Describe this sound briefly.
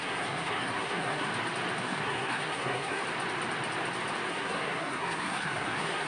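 Steady, even rushing background noise with no speech, and a few faint clicks scattered through it.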